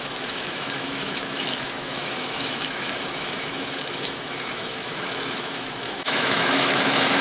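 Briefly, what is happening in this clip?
Stick (SMAW) arc welding with a 3/32 in. 7018 electrode, running a horizontal cap pass: a steady crackling sizzle from the arc.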